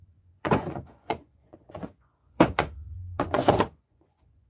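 Hard plastic knocks and clicks as screwdrivers are handled and snapped into a moulded plastic insert tray in a carrying case: single knocks about a second and two seconds in, then a quick clattering run of knocks around three to four seconds.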